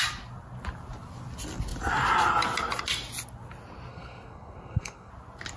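Handling noises: a brief rustle at the start, a longer scraping rustle about one and a half seconds in, and two sharp clicks.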